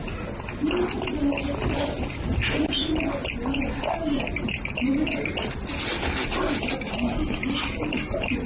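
Raccoon lapping water from a glass mug with its tongue: a continuous run of soft, wet smacks and clicks.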